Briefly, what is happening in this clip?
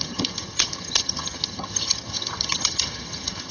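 Wood fire crackling, with irregular sharp pops, a few much louder than the rest.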